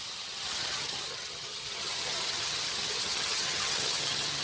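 Heavy rain falling on a paved street: a steady, dense hiss with a low rumble underneath.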